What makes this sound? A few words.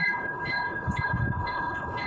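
level crossing bell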